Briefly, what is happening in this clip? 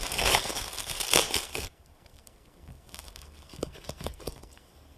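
Crinkling and rustling of something being handled, in irregular bursts, with a couple of sharp knocks.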